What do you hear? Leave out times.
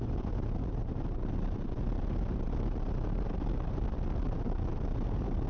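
Harley-Davidson Sport Glide V-twin motorcycle cruising at highway speed, its engine largely buried under steady wind rush on the microphone.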